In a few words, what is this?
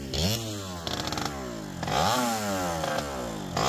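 dirt bike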